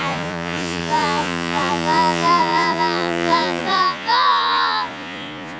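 A go-kart's small two-stroke engine running past, its pitch slowly falling over about four seconds before fading. High-pitched voices call out over it, loudest just before the end.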